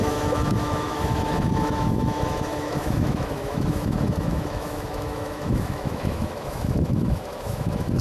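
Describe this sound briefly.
Wind buffeting the microphone of a moving bicycle's handlebar camera in uneven low gusts, over the rumble of the ride.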